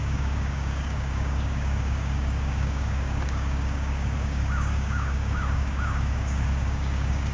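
Four short, harsh animal calls in quick succession, about half a second apart, over a steady low rumble.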